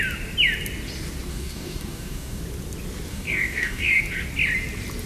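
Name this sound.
bird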